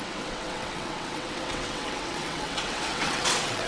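Steady mechanical hum, with a short thump about half a second in and a brief hiss near the end.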